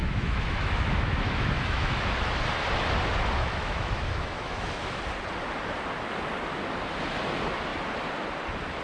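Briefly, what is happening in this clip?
Sea waves breaking and washing over a sand and pebble beach.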